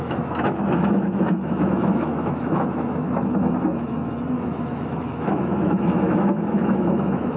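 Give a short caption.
Hyundai 220-9S crawler excavator's diesel engine running under load.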